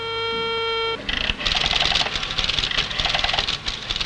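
Telephone dial tone held steadily for about a second, then cut off as the rotary dial is turned. It gives way to rapid mechanical clicking and rattling from the dial and the electromechanical exchange selectors stepping as the number goes through.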